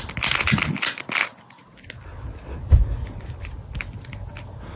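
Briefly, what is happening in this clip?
Plastic layers of a 3x3 Rubik's Cube clicking and clacking as they are turned quickly, in runs of rapid turns with short pauses between, on the way to a solved cube. A few dull thumps come in between the runs.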